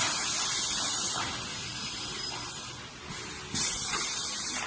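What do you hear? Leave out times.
DB-61/62B semi-automatic plastic thermoforming machine running.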